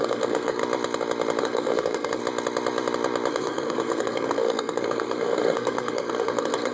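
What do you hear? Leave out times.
A Jonsered 2091 two-stroke chainsaw running steadily at an even pitch.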